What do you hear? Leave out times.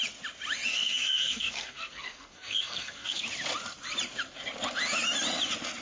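Electric motor and gears of a Traxxas Rustler XL-5 RC truck whining as it is driven hard over gravel, rising and falling in pitch in repeated bursts of acceleration.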